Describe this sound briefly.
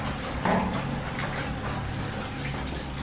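Footsteps splashing through shallow water in a concrete drainage pipe, echoing, over a low steady rumble.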